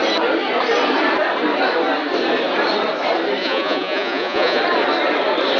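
Hubbub of many diners and staff talking at once in a restaurant and bar, with no single voice standing out, and a few sharp clinks.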